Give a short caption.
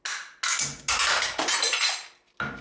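Hammer blows on a brass drift, tapping a bearing outer race into its steel housing.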